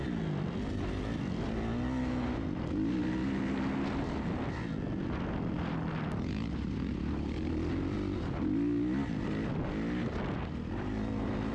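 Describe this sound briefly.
Off-road vehicle engine running hard, its pitch rising and falling again and again as the throttle opens and closes.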